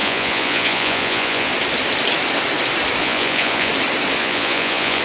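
Steady rain falling on foliage and a clay-tile roof: an even hiss of rain with a few sharper drop taps.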